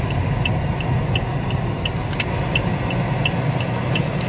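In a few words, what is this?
turn signal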